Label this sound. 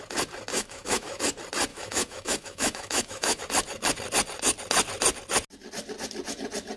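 grater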